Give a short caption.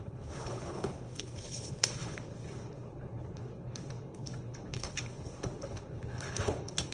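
A sheet of paper being folded by hand into a paper airplane: irregular rustling and crinkling with sharp little clicks as fingers press and run along the creases on a tabletop, over a steady low hum.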